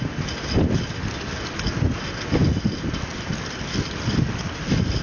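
Strong gusty wind buffeting the microphone, a low rumble that surges and drops every second or so.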